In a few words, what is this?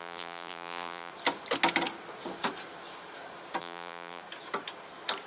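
ratchet wrench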